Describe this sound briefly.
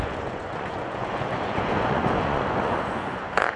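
Rock-blasting charges going off for road cutting.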